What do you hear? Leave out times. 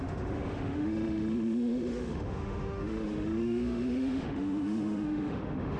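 Two-stroke Yamaha YZ250X dirt bike engine under hard riding, its pitch holding, dropping off and climbing again several times as the throttle is worked.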